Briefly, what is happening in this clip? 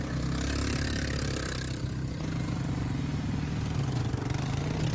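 Two ATV (quad bike) engines running at low speed, steady with small rises and falls in pitch as the quads pull through shallow water and onto sand.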